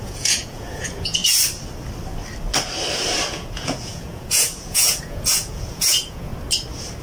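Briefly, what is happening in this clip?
An aerosol can of clear gloss sealant spraying in hisses.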